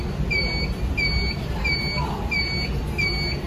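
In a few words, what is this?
fire alarm panel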